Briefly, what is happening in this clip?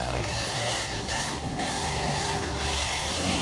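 Dirt bike engines revving hard under load on a steep loose-dirt hill climb.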